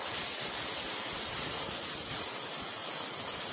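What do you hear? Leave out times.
CNC plasma cutter cutting steel plate: a loud, steady hiss of the arc and its air jet.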